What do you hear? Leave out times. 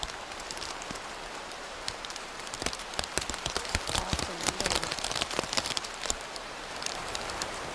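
Rain falling steadily.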